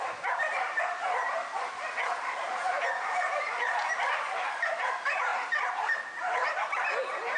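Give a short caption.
Dogs barking continuously, a rapid, unbroken run of short, high-pitched barks.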